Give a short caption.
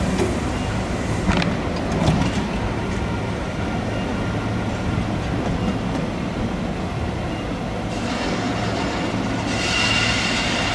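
SBB electric locomotives running over the points of a busy station throat.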